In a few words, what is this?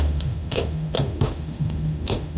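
slime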